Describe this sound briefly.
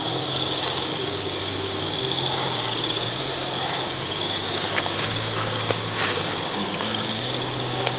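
Crickets trilling in a steady chorus, with a few faint clicks and a low hum underneath.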